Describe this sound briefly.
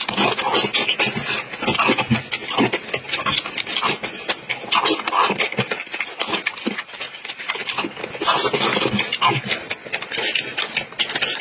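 Close-up eating sounds: a man chewing and slurping noodles, a dense, irregular run of mouth clicks and smacks, with chopsticks scraping the plate.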